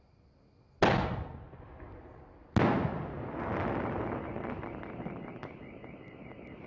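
Medium-size aerial firework shell: a sharp bang as it is launched, then about two seconds later a second bang as it bursts in the air, followed by a long spray of crackling as the stars spread and fall.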